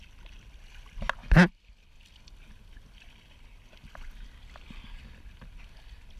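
Water lapping and splashing around a plastic sit-on-top kayak as it is paddled at sea, with small knocks of the paddles. A single short, loud burst about one and a half seconds in.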